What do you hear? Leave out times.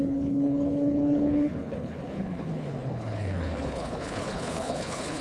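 Lotus Exige engine under hard acceleration.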